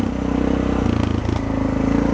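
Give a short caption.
Dirt bike engine running while riding a bush track, heard from the rider's helmet.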